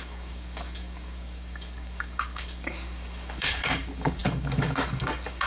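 Small plastic clicks and knocks of makeup products being rummaged through and handled: a few scattered clicks at first, then a busier cluster of sharper knocks in the second half.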